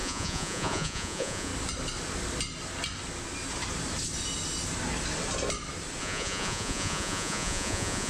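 Commercial pre-rinse spray hose blasting water onto dishes in a dish rack, a loud steady hiss and splash, with a few clatters of dishes being handled.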